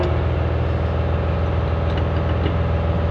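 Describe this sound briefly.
Heavy truck diesel engine idling steadily.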